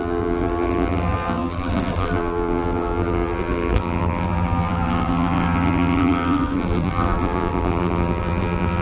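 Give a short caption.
Motorcycle engine accelerating through the gears.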